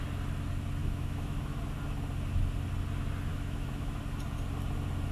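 A steady low hum under quiet room tone.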